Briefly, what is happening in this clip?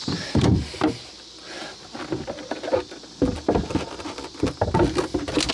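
Irregular knocks and clicks from battery charger leads being hooked up to boat battery terminals by hand.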